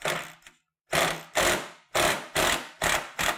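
Cordless impact driver hammering on a rust-seized tailgate latch screw in a series of short trigger bursts, about eight in all, trying to break it loose.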